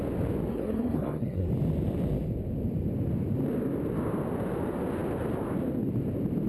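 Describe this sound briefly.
Wind buffeting a GoPro's microphone in paraglider flight.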